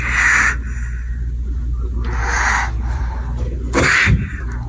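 Iguana hissing three times in short, breathy bursts, a territorial threat; the third hiss, about four seconds in, is the loudest.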